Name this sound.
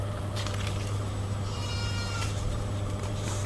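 animal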